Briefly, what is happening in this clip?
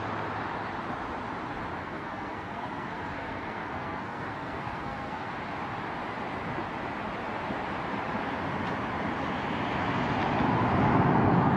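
Boeing 737 MAX jet engines (CFM LEAP-1B turbofans) running at low power as the airliner slows after landing and taxis off the runway.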